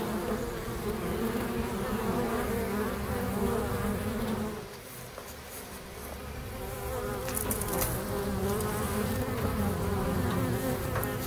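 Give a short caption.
Honey bees buzzing in a mass around an opened hive.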